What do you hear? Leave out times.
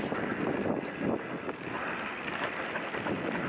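Mountain bike rolling along a dirt forest singletrack: tyre noise on the trail with frequent small knocks and rattles from the bike, and wind buffeting the helmet-mounted microphone.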